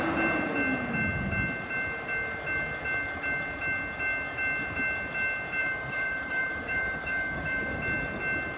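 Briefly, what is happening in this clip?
Railroad grade-crossing bell ringing in a steady repeating rhythm, over the low running of the BNSF hi-rail truck's diesel engine on the track.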